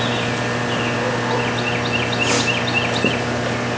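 Steady low hum, with a bird chirping a quick run of short, high notes through the middle.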